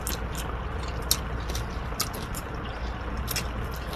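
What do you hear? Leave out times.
Close-up chewing of fried chicken wings: wet mouth clicks and lip smacks as meat is pulled from the bone and fingers are licked, over a steady low hum.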